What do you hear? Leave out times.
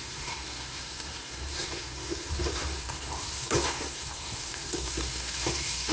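Spoon stirring cabbage and chana dal in a kadhai, with irregular scraping strokes against the pan over a steady low sizzle.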